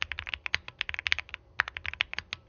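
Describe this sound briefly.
Continuous typing on a KBDfans Tiger 80 mechanical keyboard, with an aluminium case, polycarbonate plate and leaf-spring mount.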